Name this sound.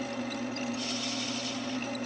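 lathe drilling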